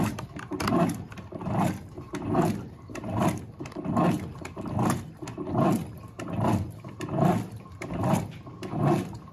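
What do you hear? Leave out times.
Electrolux Turbo Acqua Jet 15.2 kg direct-drive top-loading washing machine in the agitation stage of its stain-removal programme.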